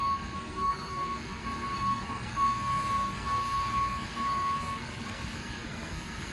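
Heavy machine's engine running with a low rumble, and a high-pitched warning beep tone that sounds with short breaks and stops about five seconds in.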